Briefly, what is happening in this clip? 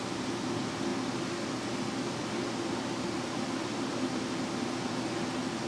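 Steady hum and hiss of background machinery noise, unchanging throughout.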